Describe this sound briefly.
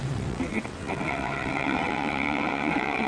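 Rain falling steadily with low rolling rumbles of thunder.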